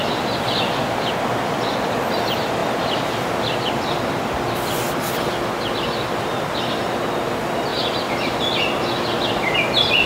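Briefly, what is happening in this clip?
Birds chirping and calling over a steady outdoor background hiss.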